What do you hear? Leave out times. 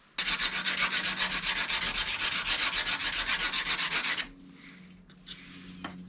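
Steel knife blade being sharpened by hand on a sharpening stone: two runs of fast, even back-and-forth scraping strokes.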